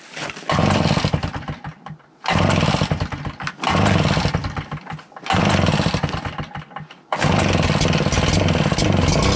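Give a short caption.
Gas backpack leaf blower engine sputtering in several short bursts.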